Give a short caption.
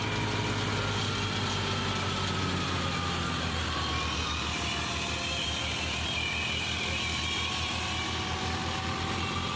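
Fiat 480 tractor's diesel engine running steadily.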